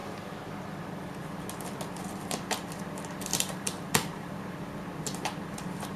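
A Birman cat's claws scratching and tapping at a sisal scratching post and its carpeted base in play, in scattered sharp clicks and scrapes that bunch up from about two to five and a half seconds in, the sharpest a little past the middle.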